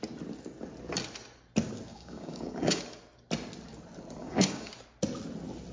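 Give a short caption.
Small hand seam roller pressed and rolled in strokes across natural hyacinth-veneer wallcovering, about five or six passes, each starting sharply and rumbling off. The paper is being rolled down to work out air pockets and make it lie flat.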